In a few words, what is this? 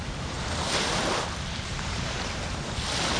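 waves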